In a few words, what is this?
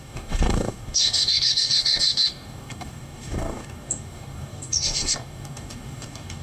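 chickadee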